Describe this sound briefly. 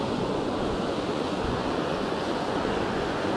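Ocean surf breaking and washing up the sand in a steady wash, with wind buffeting the microphone.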